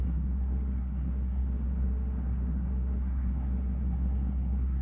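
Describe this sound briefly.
A boat's engine running loud and steady, a low even drone with a clear pitch.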